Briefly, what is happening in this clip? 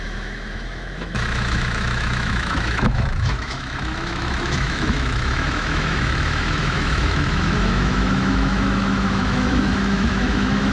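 New Holland B95 backhoe loader's diesel engine working under load as the front loader bucket pushes and levels dirt.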